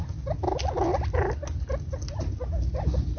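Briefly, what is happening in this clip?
Natal spurfowl pecking seed from a plastic bottle feeder: many rapid, irregular light taps and clicks of beaks on plastic and seed, in clusters with short pauses.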